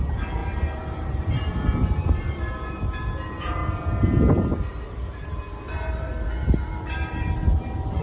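Bells of the Ghent Belfry's carillon ringing, many bells struck one after another, each tone dying away. Under them is a steady low rumble, with a louder noisy surge about halfway through.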